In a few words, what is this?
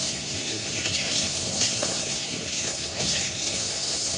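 water tap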